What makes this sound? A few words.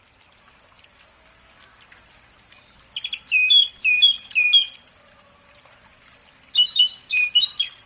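songbird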